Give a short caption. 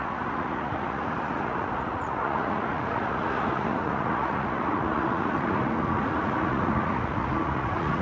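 Jet engines of a Sky Express Airbus A320 at takeoff power: a steady roar as the airliner rolls down the runway, lifts off and climbs out.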